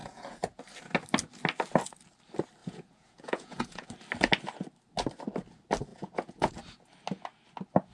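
Cardboard doll box and its plastic packaging being handled and picked open by hand: a string of irregular small clicks, taps and crinkles.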